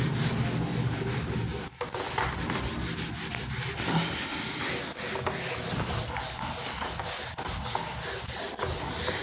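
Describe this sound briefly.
Rubbing and scratching noises with many small scattered clicks.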